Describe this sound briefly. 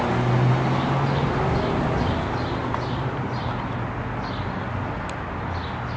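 Scattered light metal clicks and taps from handling the Singer Stylist 522's lower gears and shafts as the new gears are fitted, over steady background noise with a low hum.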